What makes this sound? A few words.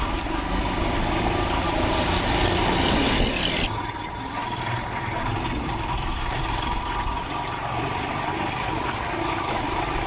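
motorcycle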